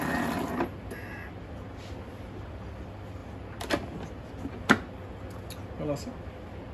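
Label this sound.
blender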